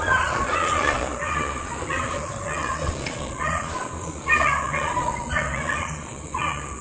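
A pack of beagles baying faintly in the distance, one bay after another with voices overlapping, as the hounds run a rabbit's scent trail.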